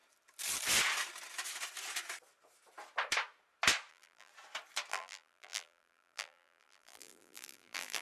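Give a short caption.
Sheet-metal tent stove and its stovepipe being handled and unpacked from a bag: irregular metallic clinks, knocks and rattles with rustling.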